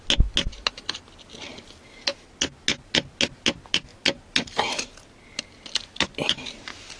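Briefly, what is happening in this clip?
Metal pick tapping and scraping at wet, gravelly rock.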